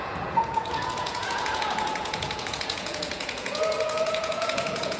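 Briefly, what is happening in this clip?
A basketball bouncing on a hardwood gym court, with indistinct voices of players and spectators echoing in the large gym.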